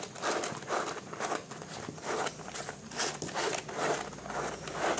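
Plastic spiral binding coil being twisted through the punched holes of a paper booklet: repeated short rustling scrapes of plastic on paper, about two a second.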